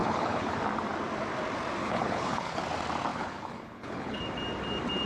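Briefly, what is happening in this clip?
Street traffic, with cars driving past in a steady wash of engine and tyre noise.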